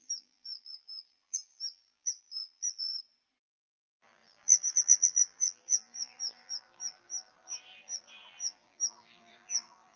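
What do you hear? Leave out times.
Kingfisher calling.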